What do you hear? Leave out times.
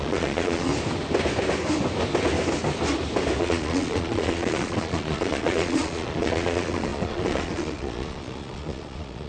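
Freight train of covered hopper cars rolling past at close range: a steady rumble with wheels clicking over the rail joints in a quick, uneven rhythm.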